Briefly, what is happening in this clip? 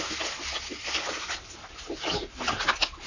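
Crispy fried chicken being bitten and chewed close to the microphone, the crust crunching and crackling in many sharp, irregular clicks.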